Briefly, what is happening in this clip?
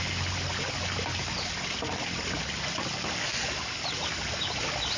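A bird chirping: scattered short high notes.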